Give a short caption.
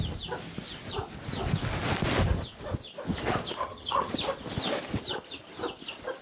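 Chickens clucking.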